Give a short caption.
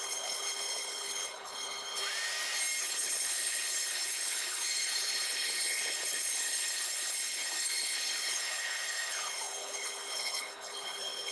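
CNC router spindle whining steadily as its tapered bit carves a relief into a wooden board, with the scrape and crackle of the cutting.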